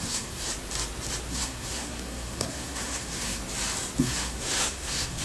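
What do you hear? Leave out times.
Paintbrush bristles stroking paint onto bare wood.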